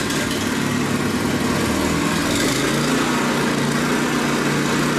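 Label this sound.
engine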